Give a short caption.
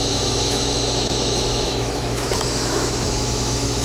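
TIG welding arc hissing steadily while plug-welding a steel rifle receiver, over a steady machine hum.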